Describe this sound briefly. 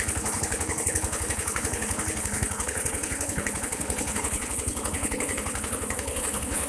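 Small stationary diesel engine running steadily, belt-driving a tube-well water pump, with an even chugging pulse.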